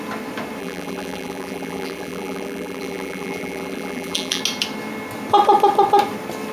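Wire dog crate rattling as a puppy climbs and scrabbles on its bars: a few light metallic clicks, then a louder quick rattle of about five ringing knocks near the end.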